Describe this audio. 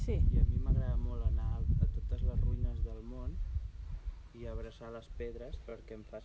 Soundscapes > Urban
Conversation in Sukhothai, Thailand (March 4, 2019)
Casual conversation recorded in Sukhothai, Thailand. Features natural speech, subtle laughter, and faint street ambiance.